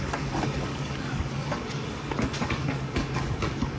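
Irregular light clicks and knocks of hand tools and plastic trim being worked loose on a car's front end, over a steady low hum.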